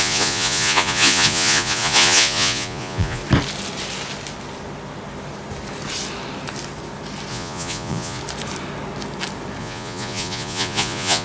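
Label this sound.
shrink wrap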